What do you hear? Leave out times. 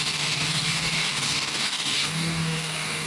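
Handheld rotary tool running at high speed with a small cutter bit, grinding a recess into a wooden handle through paper tape.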